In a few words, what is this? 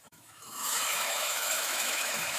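frying food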